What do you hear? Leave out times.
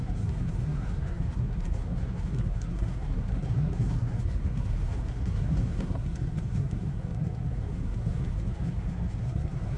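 Steady road noise from inside a moving car's cabin: engine and tyres running at a constant cruising speed, a loud, even low rumble.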